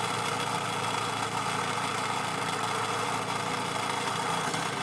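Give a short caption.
Benchtop drill press motor running steadily in two long stretches, with a short break between them, while holes are bored in a pine board.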